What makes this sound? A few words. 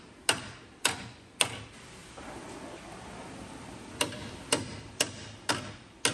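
hammer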